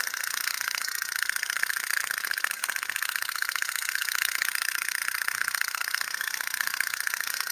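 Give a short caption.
Tin phat-phat (pop-pop) steam boat sputtering with a fast, even putt-putt rattle: its candle-heated boiler is driving out steam through one pipe and drawing water in through the other.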